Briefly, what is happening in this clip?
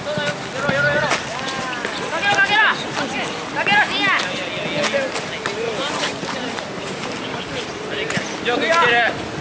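Young football players shouting calls to each other across the pitch in scattered, high-pitched shouts.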